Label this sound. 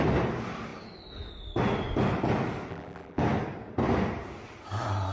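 bangs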